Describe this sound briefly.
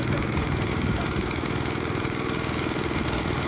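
Small engine-driven water pump running steadily, pumping water out to drain the fish pond, with water gushing from its outlet pipe.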